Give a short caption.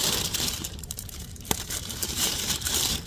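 Plastic bag crinkling and rustling as it is handled.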